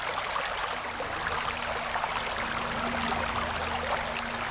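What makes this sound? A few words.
stream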